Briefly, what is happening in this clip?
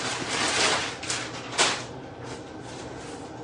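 Plastic bags and wrapping rustling and crinkling as they are handled, in irregular bursts with a few sharp crackles.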